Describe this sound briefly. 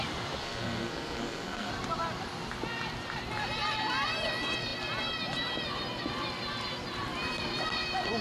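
Distant high voices calling out across an outdoor field over a steady background hiss. Short sweeping calls come early.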